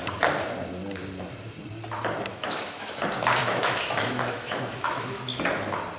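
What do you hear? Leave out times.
Table tennis rally: the celluloid ball clicks off the bats and bounces on the table in short, sharp pings.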